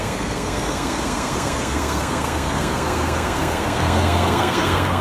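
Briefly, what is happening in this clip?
Street traffic noise.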